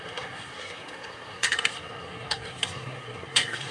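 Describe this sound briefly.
A slotted spatula stirring potato and carrot chunks through a saucy chicken liver and gizzard adobo in a stainless steel pot: wet stirring with about seven sharp knocks of the utensil against the pot. A steady low hum runs underneath.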